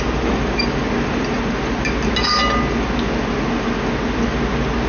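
A metal fork clinking against a plate a few times, the clearest clink about two and a half seconds in with a short ring, over a steady low hum.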